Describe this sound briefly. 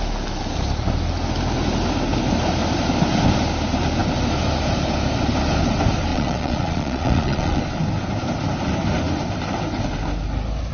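Modified Escort 355 DI tractor's diesel engine idling steadily.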